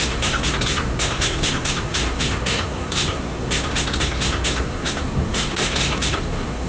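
Catrice setting-spray mist bottle pumped over and over at the face: short hissing sprays, about three to four a second, with a brief pause around three seconds in, stopping about a second before the end.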